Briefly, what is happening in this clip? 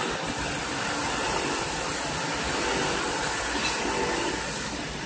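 Asphalt paver's diesel engine running steadily while a van and a motorcycle drive past on the wet road, their tyres hissing.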